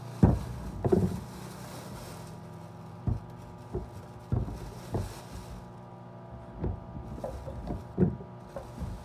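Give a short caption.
Handling of oranges and a plastic bag: a plastic bag crinkling, with irregular knocks and thuds as the fruit is moved and set down, about eight in all. A steady low hum runs underneath.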